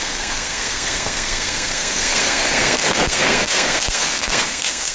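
Three small youth-category firecrackers ('Crackers') with their fuses hissing and spraying sparks, then going off in a run of sharp pops starting about three seconds in.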